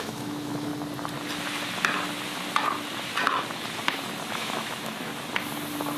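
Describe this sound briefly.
Spicy braised chicken stew boiling hard in a wide cast-iron pot-lid pan over a high oak-wood fire: a steady rush of bubbling and flame, with a low hum throughout.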